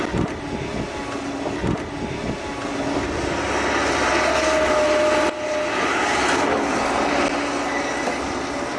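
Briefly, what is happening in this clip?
Caterpillar M315 wheeled excavator at work: its diesel engine runs steadily under load while the hydraulics whine in short rising and falling notes several times as the boom and bucket move, with a few sharp clunks.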